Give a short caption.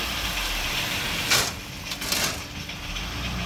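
Diesel engine of heavy earthmoving machinery working on a gravel road job, its note swelling and easing with load.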